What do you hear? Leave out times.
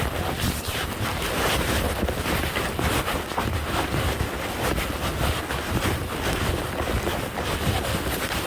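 Wind buffeting a phone's microphone in a steady low rumble, with irregular rustles and light knocks throughout.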